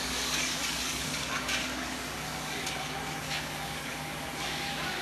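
Steady low engine hum, with faint voices in the background.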